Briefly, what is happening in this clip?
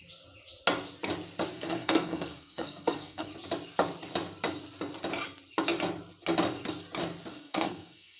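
Onions and green chillies frying with a steady sizzle in an aluminium kadai, while a metal spatula scrapes and knocks against the pan as they are stirred.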